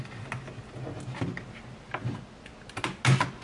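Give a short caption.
Scattered light plastic clicks and taps from an instrument cluster's plastic housing and circuit board being handled as the board is pried up past its retaining clips.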